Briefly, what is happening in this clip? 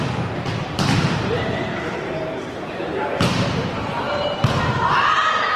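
A volleyball is struck and bounced on a sports-hall floor.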